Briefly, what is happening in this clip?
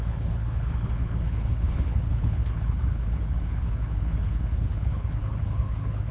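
Scania DC9 9-litre inline-six diesel of a Scania N94UD double-decker bus running under way, heard from inside the bus, with a loud high whistle from a leaking turbocharger. The whistle swells and fades several times as the engine pulls and eases off.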